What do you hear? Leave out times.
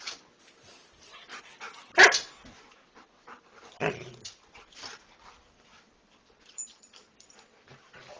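Dogs barking at play.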